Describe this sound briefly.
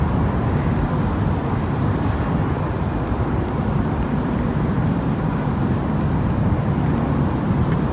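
Steady city traffic noise mixed with falling rain: a constant road hum with no single vehicle standing out.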